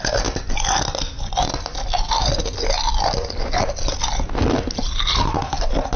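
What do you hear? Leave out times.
Thin ice shells being bitten, crunched and chewed close to a clip-on microphone: a steady run of sharp cracks.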